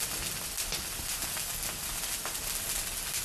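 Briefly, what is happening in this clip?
Steady hiss of food sizzling on a hot comal, with scattered crackles and light clicks.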